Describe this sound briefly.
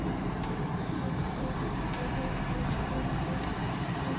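Steady low rumble of a ship's engines and machinery heard on its open deck.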